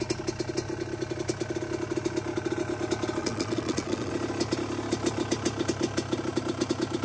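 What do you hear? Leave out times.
1982 Suzuki RM125's single-cylinder two-stroke engine idling on its test fire after restoration, with a fast, steady exhaust beat.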